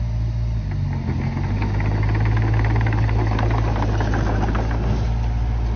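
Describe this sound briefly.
Komatsu D20P bulldozer's diesel engine running steadily under work.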